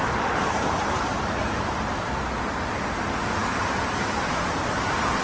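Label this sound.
traffic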